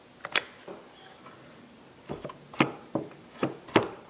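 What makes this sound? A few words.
power drill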